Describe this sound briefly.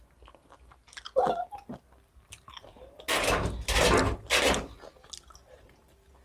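Close-up chewing and biting of chicken biryani eaten by hand, with scattered small crunches and clicks as meat is pulled from the chicken pieces.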